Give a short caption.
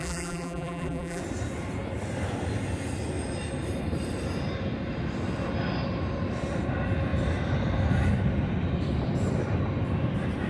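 Union Pacific double-stack intermodal well cars rolling past: a steady rumble of steel wheels on rail with clicking over the rail joints and some wheel squeal on the curve.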